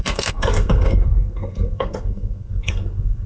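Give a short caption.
Irregular clicks, snaps and taps of a Dell Inspiron 15 3000 laptop's plastic case being handled and taken apart with a plastic pry tool.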